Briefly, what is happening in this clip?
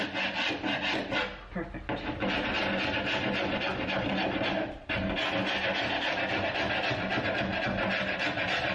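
Sharp wood chisel scraping old paint off a hardwood door panel in rapid short strokes.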